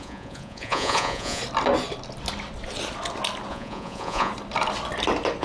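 Fingers swishing in a small glass bowl of liquid, with scattered light clicks of glass bowls and plates.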